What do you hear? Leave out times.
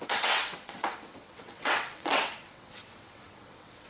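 Plastic side molding cover of a Honda Lead 50/100 scooter being pulled off its body by hand: a run of irregular clicks and sharp snaps as its clips let go, with plastic rubbing between them.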